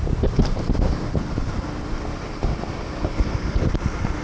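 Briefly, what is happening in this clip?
Wind buffeting the microphone as a low rumble.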